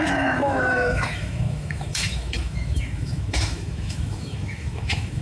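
A rooster crowing, its call falling away and ending about a second in, followed by a few scattered sharp clicks.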